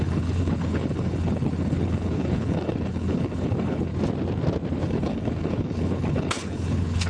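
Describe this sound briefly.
A vehicle's engine running steadily with a low hum, with several gunshots over it.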